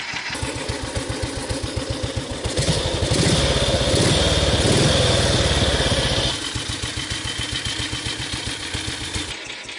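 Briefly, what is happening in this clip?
BSA M20's 500cc side-valve single-cylinder engine running with an even beat of firing strokes.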